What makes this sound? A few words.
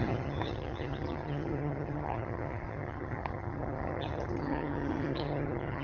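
bird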